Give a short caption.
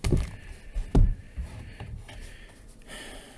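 Trading cards being handled and put down on a table: a few sharp taps.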